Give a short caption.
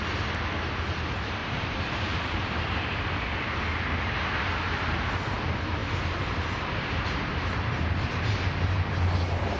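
Freight train of ethanol tank cars rolling past: a steady roar of wheels on rail.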